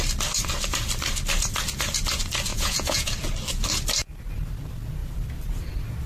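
Spring-coil whisk beating eggs in a stainless-steel bowl, clicking and scraping against the metal at about four or five strokes a second. The whisking stops abruptly about three and a half seconds in.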